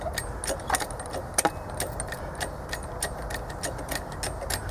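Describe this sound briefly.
Homemade hose crimper's 30-ton hydraulic jack being worked to drive the die down: light metallic clicks and clinks at an irregular pace, over a steady low rumble. The die has not yet begun to grip the fitting.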